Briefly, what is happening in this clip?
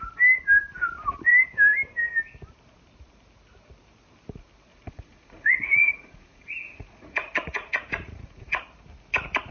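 Cockatiel whistling a warbling string of short notes that glide up and down in pitch, in two long runs with a short pause between.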